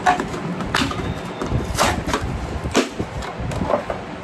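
Cardboard and plastic toy packaging being handled and pulled apart: a handful of sharp clicks and crackles, roughly a second apart.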